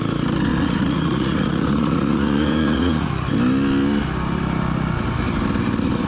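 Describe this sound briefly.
Enduro motorcycle engine revving up and down as it is ridden off-road.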